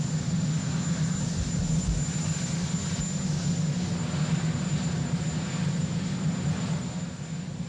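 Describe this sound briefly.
Engines of a Marine One Sikorsky VH-3D Sea King helicopter running while it stands on the ground: a steady low drone with a thin high turbine whine.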